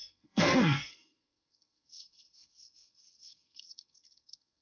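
Pokémon trading cards being handled and shuffled from hand to hand: faint, scattered light ticks and rustles. They follow a brief louder sound with a falling pitch about half a second in.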